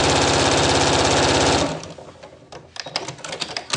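Janome domestic sewing machine stitching bias tape onto fabric at a steady, rapid pace, stopping abruptly a little under halfway through as the seam is finished. Scattered sharp clicks and rustles follow as the presser-foot lever is worked and the fabric is handled.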